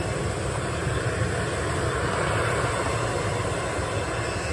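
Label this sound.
jet airliner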